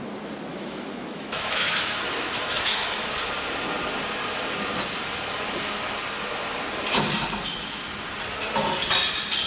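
Steady machinery noise of a dairy milking parlour with a faint low hum, broken by a few sharp metal clanks and knocks, the loudest about seven seconds in.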